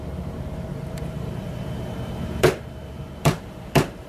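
A low steady hum, then, from about halfway through, four sharp knocks on a tabletop about half a second apart. The knocks send sound waves through the table into a piezoelectric pickup to make voltage.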